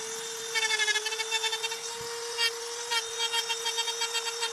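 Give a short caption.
Hand-held electric rotary engraving tool running at a steady high whine, its fine bit scratching and chattering against a hard dark slab in repeated stretches of fast ticking as lines are cut.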